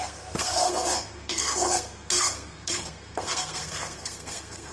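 A metal spatula scraping and stirring a thick masala paste frying in oil in a steel kadhai. The strokes are irregular, about two a second, as the paste is turned and scraped off the pan's sides.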